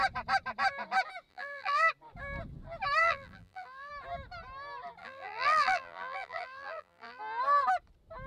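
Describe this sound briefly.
Canada geese honking again and again, many short rising-and-falling honks overlapping.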